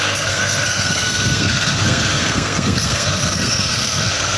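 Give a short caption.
Small pull-start engine of a shoulder-slung paddy reaper (a brush cutter with a reaper head) running at working speed.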